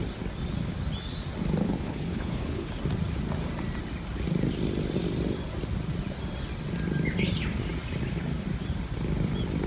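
Grey cat purring while being stroked: a soft low rumble that swells and fades with each breath, about once a second. Faint bird chirps sound in the background.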